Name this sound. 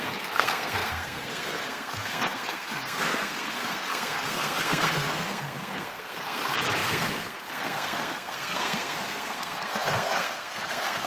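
lake waves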